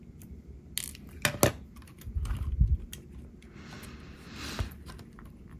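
Light plastic clicks and knocks of hands handling a small RC crawler as its plastic body is worked off the chassis, with a few sharper clicks about a second in and a soft rustle near the end.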